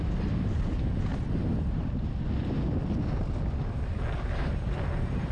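Steady low rumble of wind buffeting the microphone of a camera riding along on a mountain bike, with a few faint rattles from the bike on the trail.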